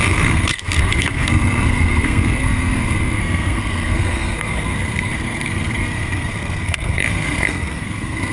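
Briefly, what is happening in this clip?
Honda CRF250X single-cylinder four-stroke dirt bike engine under way, its pitch rising and falling with throttle and gear changes.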